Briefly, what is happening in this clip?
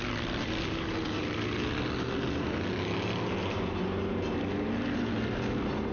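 Sand rail engine running hard over the dunes, its revs rising and falling again and again, under a constant rush of noise.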